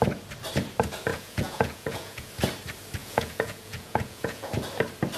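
Wooden pestle pounding shredded green papaya in a mortar, about three dull knocks a second at an uneven pace, with a spoon turning the mix. The cook is lightly bruising and mixing the papaya salad with its fish sauce and sugar dressing.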